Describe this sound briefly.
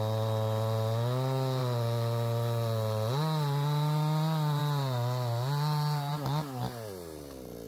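Two-stroke chainsaw running at a low, rough speed.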